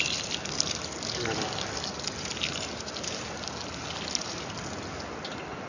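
Water sprinkling from a galvanized metal watering can onto soil around seedlings: a steady trickle and patter that thins out near the end.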